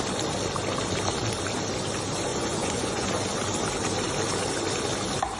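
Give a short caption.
Thick tomato-based sauce with minced meat and vegetables simmering in a wok, a steady bubbling hiss.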